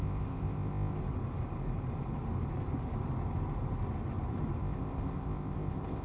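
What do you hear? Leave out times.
Steady low road and engine rumble heard inside a car cabin while driving on a tarred road.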